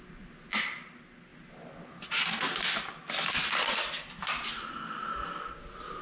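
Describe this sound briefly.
A sheet of old, stiff paper being picked up and handled, rustling and crinkling in several bursts.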